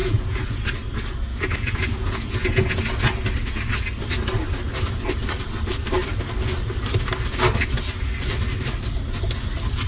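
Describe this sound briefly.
Newborn puppies suckling at their mother dog: many small clicks from the nursing.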